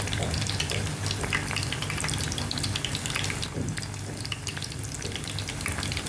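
Battered mutton chops deep-frying in hot oil in a pot: a steady sizzle dense with small crackling pops, cutting off suddenly at the very end.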